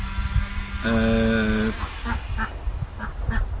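A man's drawn-out, flat-pitched hesitation sound, "eee", held for just under a second about a second in, a filled pause in his speech.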